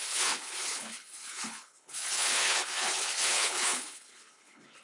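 Cardboard box rubbing and rustling as it is handled and shifted, with a brief pause about two seconds in, loudest just after, then fading out.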